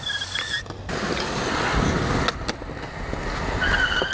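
Skateboard wheels rolling on concrete with a rumble, broken by a few sharp clacks of the board popping and landing. A steady high tone sounds briefly at the start and again near the end.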